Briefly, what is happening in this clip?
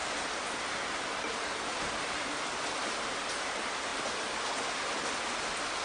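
Steady rainstorm: rain falling in an even hiss, with individual drops splatting close by. The splats come thicker in the later part.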